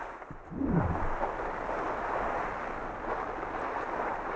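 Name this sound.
boat wake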